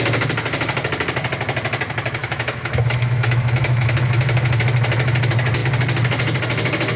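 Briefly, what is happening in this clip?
Sharp automatic washing machine spinning, with a loud, rapid clattering over the motor's hum. The tub is misaligned and strikes the part beside it because the clearance is too small, which is the cause of the very noisy spin.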